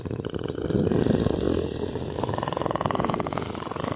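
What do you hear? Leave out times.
A loud, rough roaring sound score.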